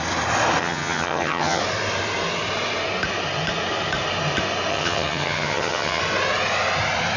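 Gas torch roaring as it heats a bent steel bracket, then five sharp hammer blows about half a second apart, from about two and a half seconds in, beating the hot steel straight.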